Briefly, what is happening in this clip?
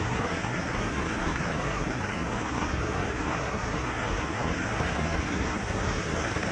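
Steady rush of wind buffeting a bonnet-mounted camera's microphone, mixed with tyre noise from a car driving along a gravel road. No engine note stands out.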